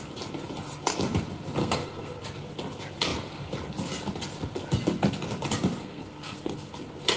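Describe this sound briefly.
Badminton rally: a string of sharp racket hits on the shuttlecock.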